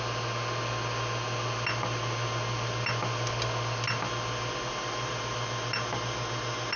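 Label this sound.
control knob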